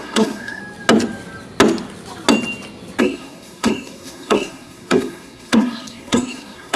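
A bladed hand tool chopping into the wood of a dugout canoe hull as it is hollowed out: a steady run of sharp strikes, about three every two seconds, twelve in all.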